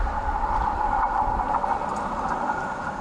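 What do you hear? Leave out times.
Vehicle noise by tram tracks and a road.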